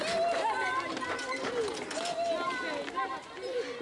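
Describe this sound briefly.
Indistinct chatter of several people's voices overlapping, with scattered short clicks and knocks.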